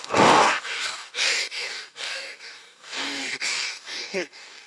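A man panting hard: a run of loud breaths, the loudest about half a second in, with two short voiced grunts about three and four seconds in.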